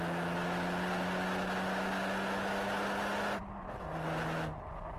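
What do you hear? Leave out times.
Exhaust of a 2014 Ford Focus ST's turbocharged 2.0-litre four-cylinder on a full-throttle pull, heard at the tailpipes through a Mountune catback exhaust with the stock downpipe.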